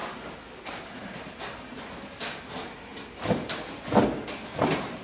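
Horse moving about a stall, her hooves scuffing and shuffling in the sandy bedding as she noses the ground, with a few louder scuffs in the second half.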